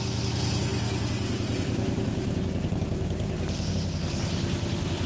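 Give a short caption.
2008 Can-Am Renegade ATV's Rotax 800 High Output V-twin engine idling steadily, fully warmed up.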